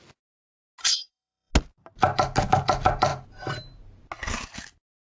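Chef's knife chopping red chili and garlic on a wooden cutting board. A couple of single knocks come first, then a quick run of about nine chops in just over a second, and a brief scrape near the end.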